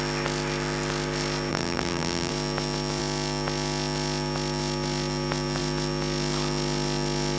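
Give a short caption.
Steady electrical mains hum: a low buzz of evenly spaced tones that holds unchanged throughout.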